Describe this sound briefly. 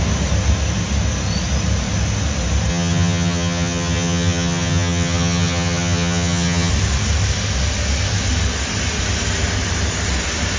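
Hwacheon G1 graphite CNC machining centre running, with a small end mill on its high-speed spindle cutting a graphite block: a steady mechanical noise over a low hum.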